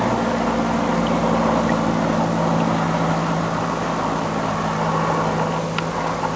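Aeroplane flying overhead: a steady engine drone with a few low humming tones, holding an even level. A faint short tick about six seconds in.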